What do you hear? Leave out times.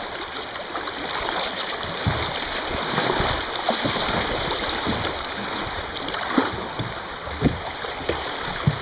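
Shallow river water rushing steadily over rocks in a riffle around a kayak.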